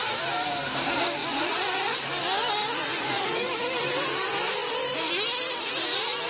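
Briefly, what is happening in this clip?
Several 1/8-scale nitro RC truggies' small two-stroke glow engines whine as they rev up and down around the track. Their pitches keep rising and falling and overlap one another without a break.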